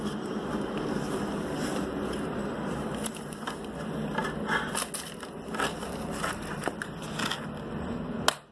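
Stone stair slab being shifted and bedded onto a sand-and-cement mortar bed: gritty scraping and crunching with scattered small clicks. It stops about eight and a half seconds in, and two sharp knocks follow.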